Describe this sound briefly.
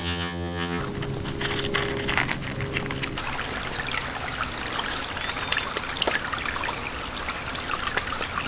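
Shallow forest stream trickling over stones, with a steady high-pitched drone above it.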